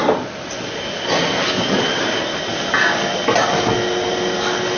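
A sharp click as the power key is pressed, then the Apple Macintosh IIsi powering up: its fan and hard drive spin up into a steady hiss and whine, with a couple of mechanical clicks from the drive.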